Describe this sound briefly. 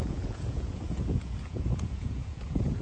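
Wind buffeting the microphone: a loud, uneven low rumble that rises and falls in gusts.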